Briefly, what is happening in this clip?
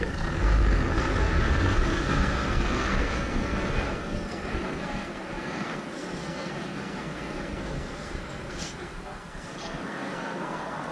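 Steady rumbling hum of a suspended skateboard obstacle rolling along a steel cable, with a heavy low surge just as it sets off and two more low surges later on.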